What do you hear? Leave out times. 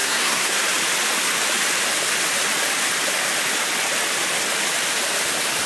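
A small cascade of water splashing down a rocky mountain stream bed, a steady rushing hiss.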